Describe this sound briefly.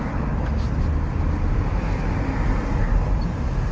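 Steady low background rumble, with a few faint light clicks as hands fit the rubber air-intake hose back onto the throttle body.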